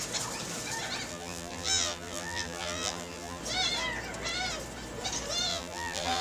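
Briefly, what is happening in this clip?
Lovebirds chirping and chattering.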